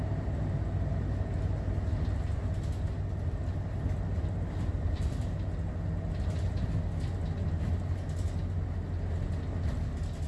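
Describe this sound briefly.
Scania L94UB bus's rear-mounted diesel engine and ZF Ecomat automatic transmission running under way, heard from inside the passenger cabin as a steady drone.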